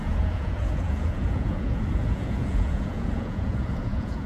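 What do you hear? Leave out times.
Bombardier Flexity 2 tram approaching slowly along street track, a steady low rumble of the tram and surrounding traffic, with gusty wind buffeting the microphone.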